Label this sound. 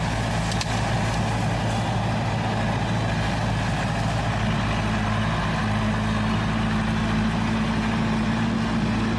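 skid steer loader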